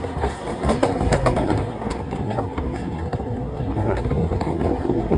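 Passenger train rolling along, heard from one of its carriages: a steady rumble of wheels on the rails with a few sharp clicks in the first couple of seconds.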